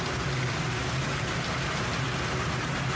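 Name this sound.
water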